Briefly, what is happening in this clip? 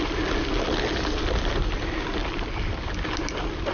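Bicycle ride noise: wind rumbling on the microphone over the steady hiss of tyres rolling on the road, with scattered small clicks and ticks.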